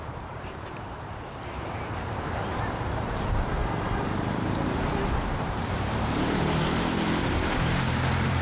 Soundscapes > Urban
20250312 UpperPartJardinsMontbau traffic animals workers lessPleasant noisy
animals, Montbau, noisy